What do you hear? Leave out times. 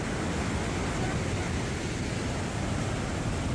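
Huka Falls: white water of the Waikato River rushing through a narrow rock gorge, a steady loud rushing noise without a break.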